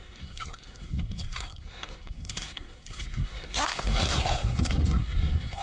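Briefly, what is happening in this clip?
Water splashing and sloshing as a gloved hand works under the surface of shallow, partly iced water, with scattered small clicks and knocks.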